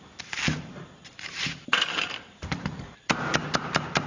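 Chinese cleaver cutting on a wooden chopping block: a few separate slicing strokes through a red onion, then, about three seconds in, a fast run of sharp knocks as a scallion is chopped.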